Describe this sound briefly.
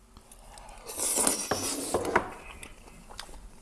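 Close-miked mouth sounds of someone eating rice-cake dumpling soup with rice and green onion kimchi: chewing and wet smacking, with many sharp clicks and a few louder stretches.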